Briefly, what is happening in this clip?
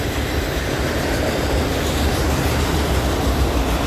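Loaded freight train of autorack cars rolling past at close range: a steady rumble of steel wheels on the rails.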